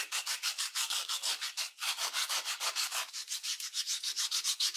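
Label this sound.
sandpaper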